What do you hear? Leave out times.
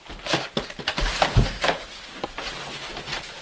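Handling noises from a large hardbound dictionary and its box.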